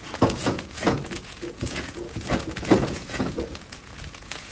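Wooden spatula scraping and turning fried rice in a black wok: irregular scrapes and knocks, the loudest about three seconds in, with the rice sizzling underneath.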